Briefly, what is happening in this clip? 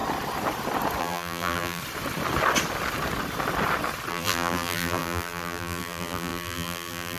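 A motorcycle riding along at speed: steady wind rush over the microphone with engine and road noise underneath, and a few brief clicks.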